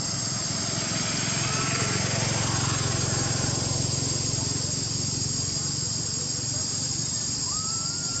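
Outdoor ambience with a steady high drone of insects. A passing motor vehicle's low engine rumble swells and fades through the middle, and two short whistled notes come about a second in and again near the end. The sound cuts out briefly just before the end.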